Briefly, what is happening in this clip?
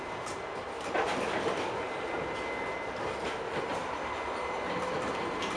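ČKD/HCP RT6N1 Tatra tram running on the rails, heard from inside the passenger compartment: steady rolling rumble.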